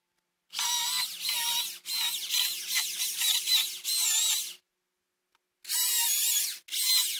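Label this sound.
battery chainsaw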